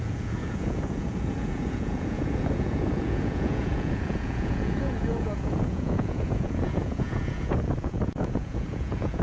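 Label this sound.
motorcycle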